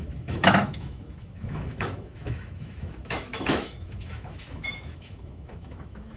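Workshop handling noises as plumbers work on the pipework under a washbasin: several sharp knocks and clatters of tools and fittings, the loudest under a second in, and a brief high squeak about five seconds in.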